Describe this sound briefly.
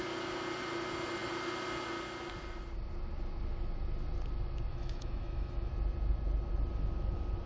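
ZSSK class 381 electric locomotive standing at the platform, its electrical equipment giving a steady whine of several tones.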